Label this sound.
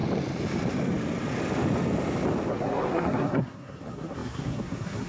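vehicle noise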